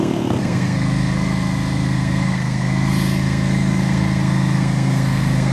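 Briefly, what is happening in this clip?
Honda TRX500 ATV's single-cylinder engine running under load.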